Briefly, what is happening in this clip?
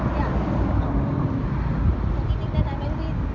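Steady road traffic noise with a low rumble, under faint voices.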